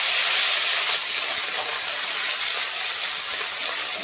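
Drumstick pieces and potato slices sizzling loudly in hot mustard oil in a steel kadhai, freshly added and being stirred with a metal spatula. The hiss eases a little about a second in and again near the end.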